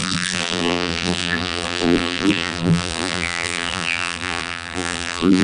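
Footsteps crunching and rustling through dry leaves, chestnut husks and debris, in irregular steps, with a few short bird chirps about halfway through.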